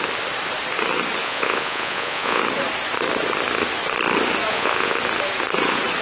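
Tabby cat purring faintly while being stroked at the neck and chest, a contented purr. It swells and fades about twice a second with her breathing, growing a little louder in the second half.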